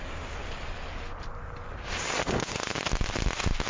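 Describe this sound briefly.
A crackling-ball firework (Komet 'Mystery Balls' Knisterkugel).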